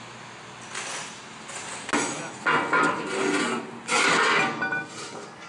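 Metal clanking and rattling: a string of sharp knocks with a ringing tail, the loudest a little past four seconds in.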